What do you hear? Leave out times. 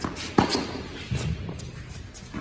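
Tennis ball struck by rackets and bouncing on an indoor hard court.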